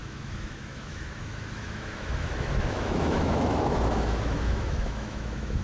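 A car passing on a nearby street: tyre and engine noise swells over about a second and fades over the next two, over a steady low rumble.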